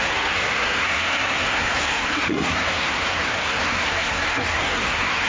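Steady hiss of heavy rain, over a low steady hum, with a brief faint call-like sound about two seconds in.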